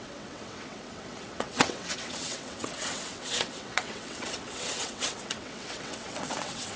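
Handling noises as a Dell Inspiron 14 5493 laptop with its base cover off is closed, turned over and set down on a foam packing sheet. There are a few light knocks, the sharpest about two seconds in, among short soft rustles.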